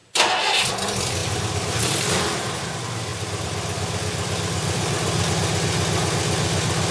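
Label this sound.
car engine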